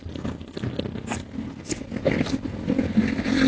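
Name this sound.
walking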